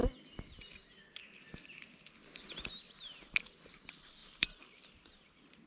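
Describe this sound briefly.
Songbirds singing in the background, short high chirps that come and go, with scattered sharp clicks and knocks.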